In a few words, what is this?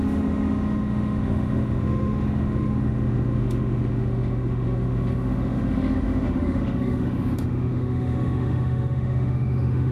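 truck engine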